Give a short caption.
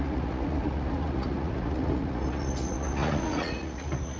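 Railway carriages being hauled slowly over yard track, rolling and rumbling.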